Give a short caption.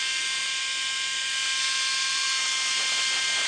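Wood-Mizer LT70 portable band sawmill cutting along a beetle-killed pine log: a steady high whine over hiss from the running band blade and head.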